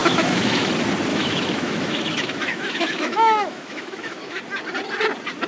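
Gentoo penguin colony calling: many overlapping calls from the crowd of birds, with one clear downward-sliding call about three seconds in, after which the chorus thins to scattered short calls.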